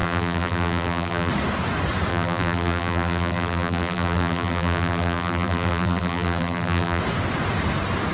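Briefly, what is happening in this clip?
Small waterfall pouring steadily into a pool: an even, unbroken rush of water.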